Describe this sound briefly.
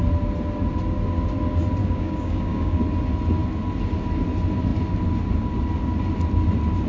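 Passenger train running along the track, heard from the front cab: a steady low rumble of wheels on rail with a constant high whine.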